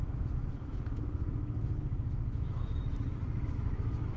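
Honda CBR 150R's single-cylinder four-stroke engine running at low revs as the bike rolls slowly, heard from the rider's seat as a steady low rumble mixed with road noise.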